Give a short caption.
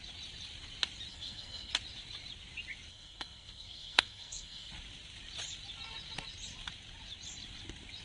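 Hibiscus stems snapping and leaves rustling as flowers and leaves are picked by hand and dropped into a plastic basket.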